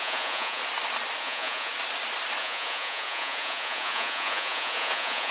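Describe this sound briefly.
Heavy rain falling steadily: an even, unbroken hiss with no thunder.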